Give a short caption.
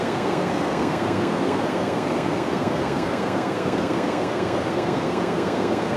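Lynn Creek rushing over rocky rapids: a steady rush of running water.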